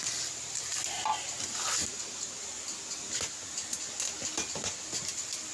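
A few scattered sharp clicks and knocks, the loudest about a second in, over a faint background.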